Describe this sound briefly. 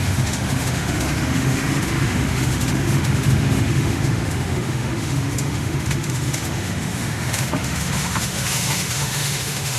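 Oil sizzling in a small frying pan on a gas burner, with a metal spatula scraping, over a steady low rumble.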